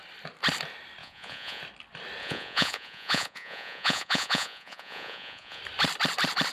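Airsoft guns firing: sharp, irregular cracks, single and in quick runs of three or four shots, the densest about four and six seconds in.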